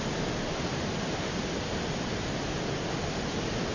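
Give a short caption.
Waterfall.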